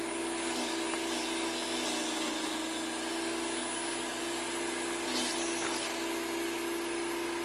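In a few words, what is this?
wood chipper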